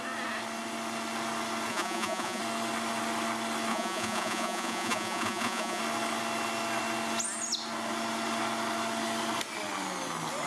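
Electric countertop blender running steadily as it blends rambutan juice. About nine seconds in it is switched off, and the motor winds down with a falling pitch.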